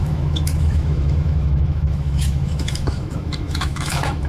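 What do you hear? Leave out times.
Gold foil wrapper of a candy cone crinkling in the hands as it is turned over, in a handful of short crackles, over a steady low hum.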